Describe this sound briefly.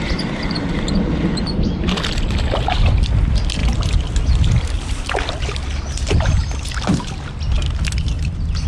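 Water sloshing and splashing around a canoe as a hooked goldeye is reeled in and thrashes at the surface beside the hull, with several sharp knocks along the way.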